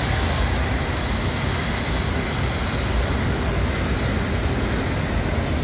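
Jet airliner engine noise across the airfield: a steady rumble with a faint high whine above it.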